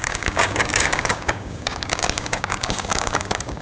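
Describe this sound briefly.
Thin clear plastic film crinkling and crackling irregularly as the release liner is peeled off double-sided optically clear mounting film and the sheet is handled.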